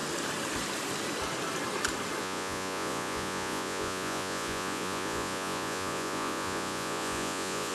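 Small mountain creek rushing and splashing over rocks in shallow cascades, a steady rush of water.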